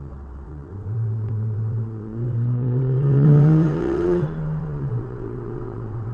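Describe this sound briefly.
Camaro 2.0-litre turbocharged four-cylinder with a catless downpipe and the electric exhaust cutout open, accelerating.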